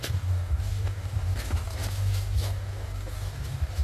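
A stick poking and scraping among dry leaves on the ground, with footsteps on the leaves: scattered sharp crackles and clicks over a steady low rumble.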